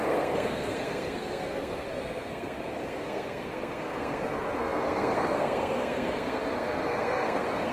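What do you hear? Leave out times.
Passing road traffic and wind rush on a helmet camera while riding a bicycle: a steady rush of tyre and engine noise, with vehicles swelling past several times.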